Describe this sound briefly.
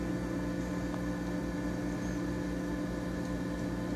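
Steady hum of a running reef aquarium's pump and equipment, with a few faint, short, high chirps now and then.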